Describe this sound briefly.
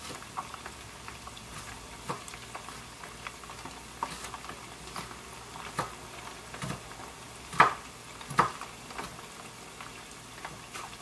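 Kitchen knife chopping on a wooden cutting board.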